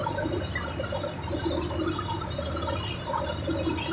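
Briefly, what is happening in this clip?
Coal washing plant's vibrating coal screen and its caged drives running: a steady low machine hum.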